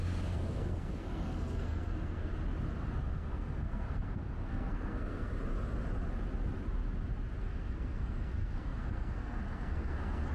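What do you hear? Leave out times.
City street traffic.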